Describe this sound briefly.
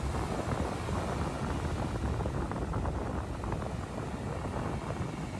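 Atlantic surf washing onto a flat sandy beach, with wind buffeting the microphone.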